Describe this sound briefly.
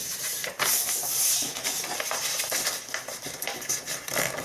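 A sheet of paper being folded quickly by hand into a paper airplane on a wooden tabletop: irregular rustling and crinkling, with short sharp swipes and taps as the creases are pressed down.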